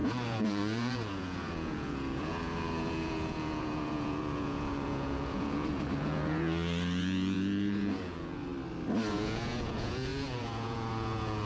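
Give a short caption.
Dirt bike engine under way, heard from the bike itself, its pitch rising and falling again and again as the throttle is opened and closed.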